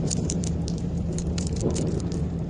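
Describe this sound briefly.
Wet fishing net and tangled water weeds being handled and pulled apart by hand: irregular rustling and crackling clicks, over a steady low hum.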